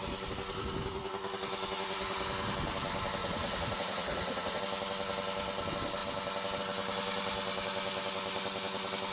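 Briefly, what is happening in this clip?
A 50 cc two-stroke racing motorcycle engine idling steadily.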